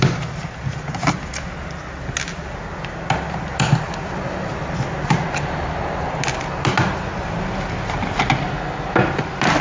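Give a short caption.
Scattered light clicks and taps, about a dozen spread irregularly, from hands handling a laptop's 2.5-inch hard drive and the small Phillips screws that hold it in its bay.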